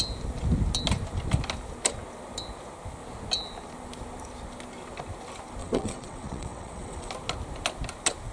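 Wind buffeting the microphone, with a scatter of sharp clicks throughout and a faint steady drone in the middle.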